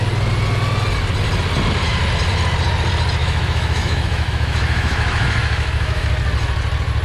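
Predator 670 V-twin engine running steadily as the go-kart drives along a rough trail, with a fainter whine above the engine note that rises and falls.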